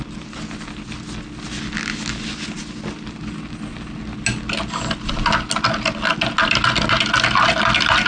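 A plastic spoon stirring powdered lemon-lime drink mix into water in a glass, with rapid clinks and scrapes against the glass starting about four and a half seconds in.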